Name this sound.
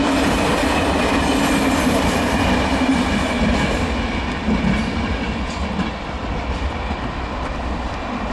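train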